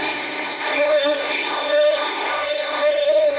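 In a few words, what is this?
CNC router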